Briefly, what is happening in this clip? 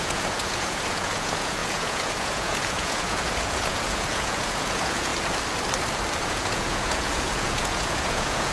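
Steady rain shower falling on the river, an even hiss of drops.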